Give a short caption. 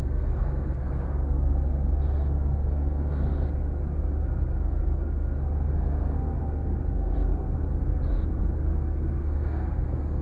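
Car driving, its engine and tyre noise heard from inside the cabin as a steady low rumble.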